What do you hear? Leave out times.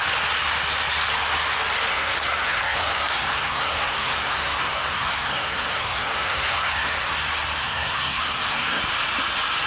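Battery-powered Tomy Plarail toy trains, among them an E4 Series Shinkansen Max, running on plastic track.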